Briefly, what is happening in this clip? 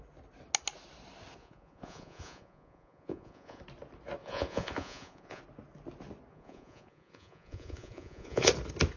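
Cardboard box and paper packaging being opened and handled: rustling, tearing and crinkling of cardboard and paper, with a few sharp knocks.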